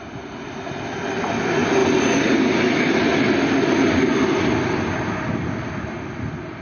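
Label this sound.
diesel locomotive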